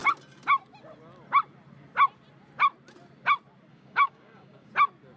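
A dog barking repeatedly in short, sharp, evenly spaced barks, about one every two-thirds of a second, eight in all.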